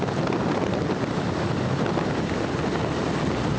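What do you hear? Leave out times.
Steady wind noise buffeting the microphone of a camera moving along a road. Three brief higher hisses come and go along the way.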